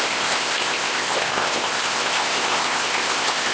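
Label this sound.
rain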